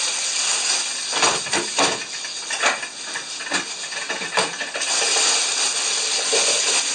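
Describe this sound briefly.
Kitchen clatter of dishes, cutlery and a drawer, with knocks and clinks scattered throughout, over the steady hiss and gurgle of a drip coffee maker brewing.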